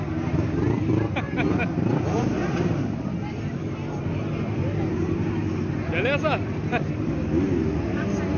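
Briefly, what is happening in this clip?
Several motorcycle engines running as a line of bikes rides slowly past, with throttles revved now and then; crowd voices mixed in.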